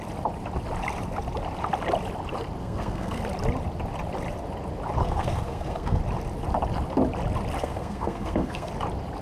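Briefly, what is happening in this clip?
Canoe paddles dipping and pulling through the water, with irregular splashes and water washing along the hull.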